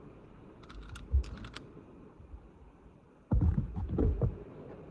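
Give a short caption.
Handling noises: a few dull knocks.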